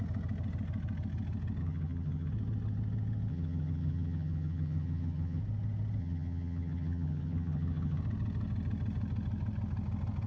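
Chevrolet LS7 7.0-litre V8 idling steadily through side-exit exhaust pipes, a constant low rumble.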